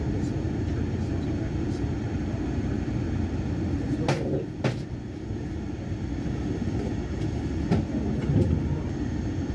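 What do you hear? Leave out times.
Yongin EverLine light-metro train running on steel rails: a steady low rumble of wheels on track.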